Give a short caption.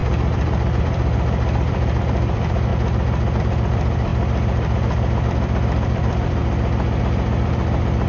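Samsung front-loading washing machine spinning a load of wet clothes: a loud, steady hum of motor and drum with a continuous fast rattle of the vibrating cabinet.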